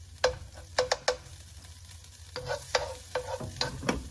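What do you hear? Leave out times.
Butter sizzling as it melts in hot oil in a nonstick wok, while a metal spoon scrapes and knocks against the pan about a dozen times.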